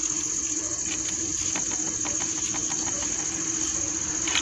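Crickets chirring steadily and continuously, with a faint low hum and a few light clicks.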